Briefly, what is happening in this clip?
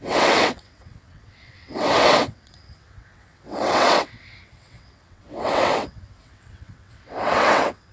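Heavy, regular breathing of a large animal lying restrained on its side.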